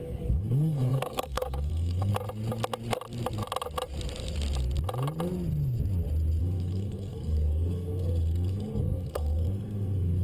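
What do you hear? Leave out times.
Mitsubishi TJ Magna rally car engine revving hard and falling back again and again as it is driven through a dirt gymkhana course.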